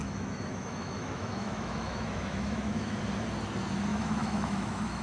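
Steady road-traffic noise with a low engine hum that grows a little louder after the middle, as a vehicle passes or draws near. Insects chirp in an even rhythm above it.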